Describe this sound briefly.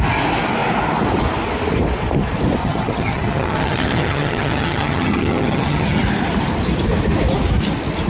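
Busy city street noise heard while walking beside the road.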